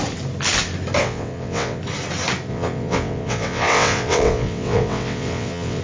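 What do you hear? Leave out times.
Hands handling a cardboard trading-card hobby box and its foil packs: scattered clicks, knocks and crinkles of cardboard and wrapping.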